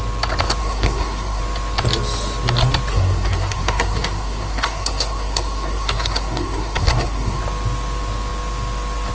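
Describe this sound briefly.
Typing on a computer keyboard: irregular runs of keystrokes with short pauses, over a steady low hum.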